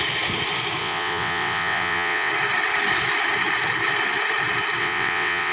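Asphalt paver finisher's diesel engine running steadily.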